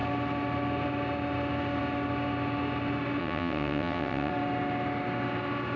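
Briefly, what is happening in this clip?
Red chilli powder grinding plant running: electric motors, blower and grinder making a loud, steady drone with several steady whining tones.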